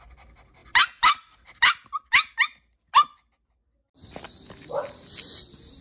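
A Chow Chow barking, about seven short sharp barks in quick succession. After a sudden cut to silence a steady high-pitched whine takes over.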